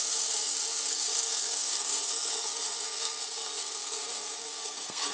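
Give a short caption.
Wire-feed welder arc crackling steadily as it runs beads joining steel brace plates to a truck frame rail, stopping briefly several times between welds.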